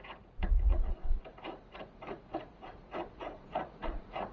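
Hand socket ratchet clicking in an even rhythm, about four clicks a second, as a nut on the new trailer axle is worked. A brief low rumble comes just before a second in.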